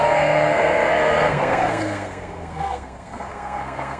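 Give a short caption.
UAZ-469 off-road vehicles' engines revving hard under load, their pitch rising and falling again and again.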